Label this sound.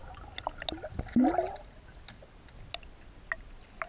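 water splashing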